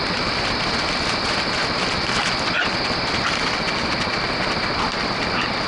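Trail camera's own microphone picking up a steady high hiss, with a single short, loud animal call about three seconds in and a few fainter short sounds around it.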